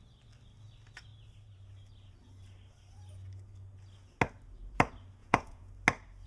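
A fixed-blade knife being driven down into the top of a short upright log to split it: six sharp wooden knocks about half a second apart, starting about four seconds in.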